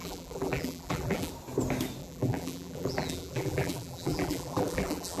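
Footsteps on a hardwood floor, faint knocks at a steady walking pace.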